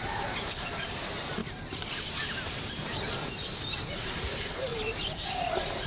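Steady background hiss of natural surroundings with scattered faint bird chirps and calls, including a few short whistled glides in the second half.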